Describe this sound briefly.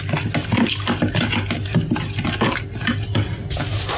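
Wooden spoon stirring water in a plastic bowl, with irregular knocks and scrapes of the spoon against the bowl.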